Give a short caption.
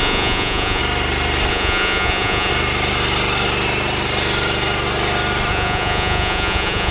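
Woodland Mills HM126 band sawmill's engine running steadily under load while the saw head is pushed along the track and its band blade cuts through a log.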